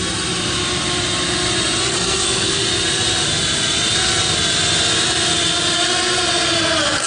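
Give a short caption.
A 6-inch FPV quadcopter's T-Motor Velox 2207 motors and Gemfan 6045 propellers whine with a wavering pitch, growing louder.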